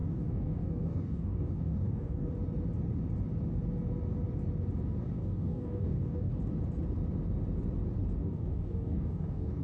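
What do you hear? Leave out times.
Airbus A320 cabin noise.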